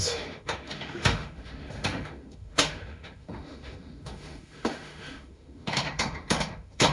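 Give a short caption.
Irregular clicks and knocks of screws being driven back into the washer dryer's housing with a hand screwdriver, with parts knocking as they are handled.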